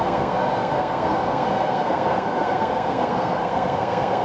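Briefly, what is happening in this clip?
Hokushin Kyuko electric train running steadily at speed through a tunnel: a continuous rolling rumble with a thin, steady high whine over it.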